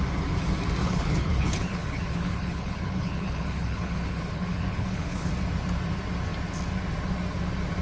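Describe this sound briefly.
Car driving slowly on a dirt track, heard from inside the cabin.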